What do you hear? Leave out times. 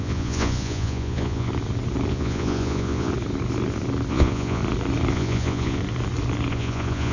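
A young kitten purring steadily while being stroked under the chin, a low continuous rumble.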